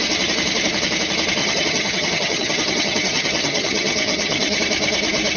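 Small single-cylinder rotary-valve model steam engine running on compressed air at a steady speed: a rapid, even beat of exhaust puffs and working parts. It is freshly built and still needs running in.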